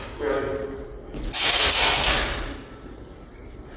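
Langes messer blades clashing and scraping in a quick fencing exchange: two hits about half a second apart, each with a bright ringing smear, echoing in a large gym hall.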